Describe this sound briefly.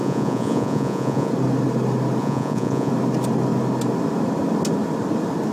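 Twin Pratt & Whitney PT6A turboprop engines of a Beechcraft King Air B200 running at low ground power, heard inside the cockpit as a steady drone.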